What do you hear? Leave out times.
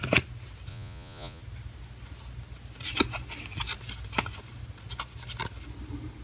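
Game cards being sorted by hand: scattered light clicks and snaps as cards are slid and tapped against each other.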